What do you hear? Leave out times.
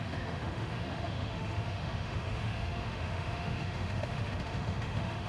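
Covered hopper cars of a CSX grain train rolling past: the steady noise of steel wheels running on the rails.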